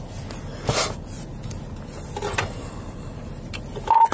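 Fabric rubbing and scuffing against a body-worn camera over the steady hum of a moving car, with a sharp knock about a second in and a short beep near the end.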